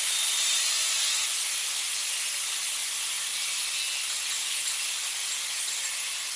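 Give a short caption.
Electric angle grinder grinding metal, shaping a metal bonnet emblem, with a steady high whine and gritty rasp.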